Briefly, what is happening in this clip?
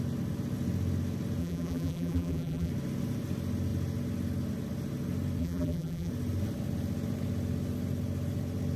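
Steady low mechanical hum, like an engine running at a constant speed, with no change in pitch or level.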